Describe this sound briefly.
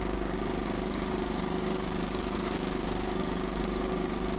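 Pasquali walk-behind garden tractor's diesel engine running steadily at full speed as the tractor drives on asphalt in third gear.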